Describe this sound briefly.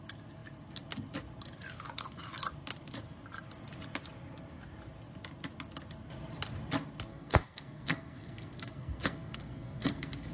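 Stretchy slime being handled, squished, stretched and folded by hand, with dense sharp clicks and pops as air pockets in it burst. Two low thuds as it is pressed down.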